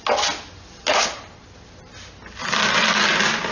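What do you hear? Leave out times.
Drywall taping knife spreading all-purpose joint compound across a ceiling in skim-coat strokes, with the knife scraping against the mud pan.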